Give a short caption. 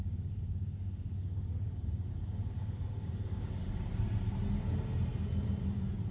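Road traffic passing close by: the engine rumble of a bus and cars.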